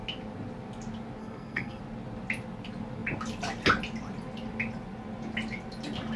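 Single drops of water dripping into a full bathtub, spaced out and irregular, with a short flurry of splashing about three and a half seconds in as a Java macaque wades through the water. A faint steady hum runs underneath.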